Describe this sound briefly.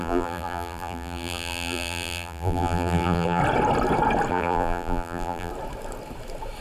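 Scuba diver breathing through a regulator underwater: a short hiss on each inhale.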